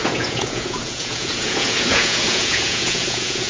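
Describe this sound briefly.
Cola fizzing and splashing in a bathtub full of Pepsi: a steady fizzing hiss with scattered small drips and splashes as the soda is poured and moved about.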